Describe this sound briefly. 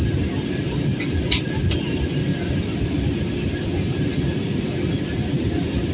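Jet airliner in its climb after takeoff, heard from inside the passenger cabin: a steady low rumble of engine and airflow noise with a faint steady whine.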